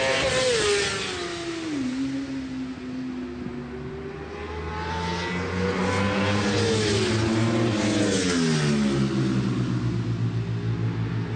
Brands Hatch GP Circuit, West Kingsdown, Longfield, UK - WSB 1998 ... Superbikes ... Qual ...
World Superbikes 1998 ... Superbikes ... qualifying ... one point stereo mic to minidisk ... the days of Carl Fogarty in his pomp ...